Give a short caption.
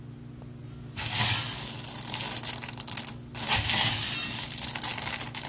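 A hand raking through dry lentils in a metal pot, the lentils rustling and rattling as they shift. The sound comes in two stretches.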